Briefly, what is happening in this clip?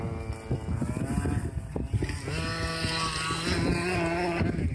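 Two-stroke gas engine of a Losi DBXL 1/5-scale RC buggy running under throttle, its pitch rising and falling as it drives over loose gravel.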